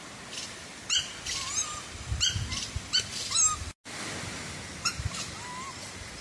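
A few short, sharp, high-pitched animal squeaks, each over in a moment, about a second apart, with fainter gliding whistles between them. The sound drops out completely for a moment about three and a half seconds in, and one weaker squeak follows.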